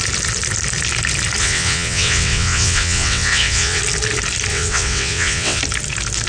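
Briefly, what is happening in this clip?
Chicken patishapta shallow-frying in hot oil in a nonstick pan, giving a steady sizzle thick with fine crackles. A wooden spatula nudges it in the pan.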